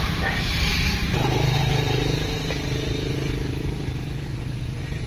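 Low wind rumble on the microphone; about one and a half seconds in, a steady low engine hum comes in and slowly fades away.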